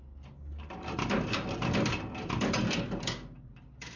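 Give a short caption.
Metal coins clattering and clinking inside a coin-pusher arcade machine as a dropped coin lands on the moving shelves of piled coins.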